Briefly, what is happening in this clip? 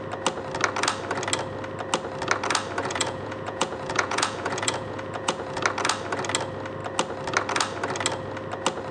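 Slide projector running.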